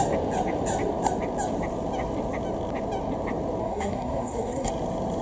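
Waterfowl calling: a quick series of short calls that thins out to a few scattered ones after the first half, over a steady low rumble of background noise.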